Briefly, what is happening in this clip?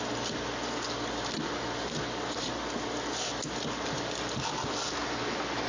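Styrofoam cooler wall being pushed and torn through by hand, giving scattered short squeaks, scrapes and crunches of the foam, over a steady low hum.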